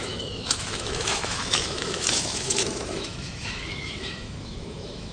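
Footsteps on dry leaf litter, about two a second, thinning out after about three seconds as the walker comes to a stop, with a few faint bird calls.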